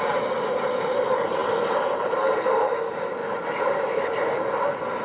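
CB radio tuned to channel 19, its speaker giving out a steady, loud hiss of static from an open, unsquelched receiver.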